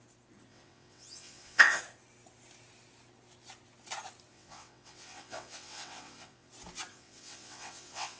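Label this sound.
spatula stirring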